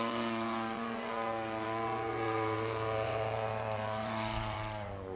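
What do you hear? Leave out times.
Engine and propeller of a radio-controlled model airplane making two low passes.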